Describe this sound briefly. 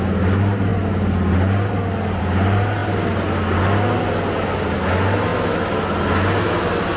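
Old bus on the move, its engine running steadily with a low hum that swells and fades in a regular pattern.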